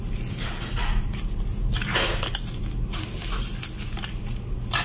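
Light handling noises: soft rustles and a few small clicks from gloved hands working around a metal jig on a bench, the loudest about two seconds in and again near the end, over a low steady hum.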